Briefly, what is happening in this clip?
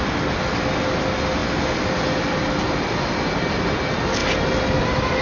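Two DB Schenker class 189 (Siemens ES64F4) electric locomotives pulling an empty ore train slowly away, with a steady hum.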